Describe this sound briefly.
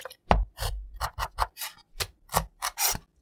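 Close-miked kitchen sounds in quick succession: sharp knocks of a knife chopping on a wooden cutting board and clicks from handling a spiny lobster's hard shell, with several short stretches of scraping noise between them.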